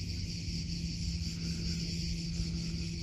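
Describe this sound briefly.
Steady high-pitched chorus of insects shrilling.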